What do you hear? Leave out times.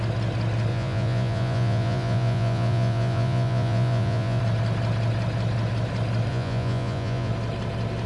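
SAME Laser 110 tractor's diesel engine idling steadily, still warming up after a cold start in frost. It is first heard from inside the cab as a deep drone.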